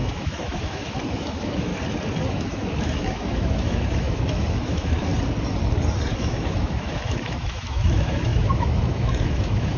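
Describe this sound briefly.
Wind rumbling on the microphone of a moving bicycle.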